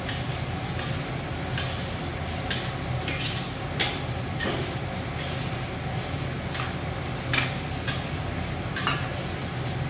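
A wooden spatula stirring and scraping a chunky chicken liver and gizzard sambal goreng around a steel wok, with irregular scrapes and knocks about once a second, over the steady low rushing noise of the gas burner's flame.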